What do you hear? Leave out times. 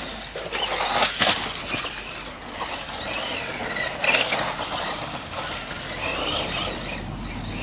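Electric radio-controlled buggies, a Tamiya Bigwig and Rising Fighter, driving on a dirt track: motor whine rising and falling with the throttle, with louder bursts of tyres scrabbling on the dirt several times as the cars pass close.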